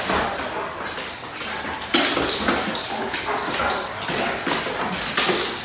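Great Danes and other dogs playing on a hard tile floor: many quick claw clicks and scrabbles, with short dog sounds mixed in.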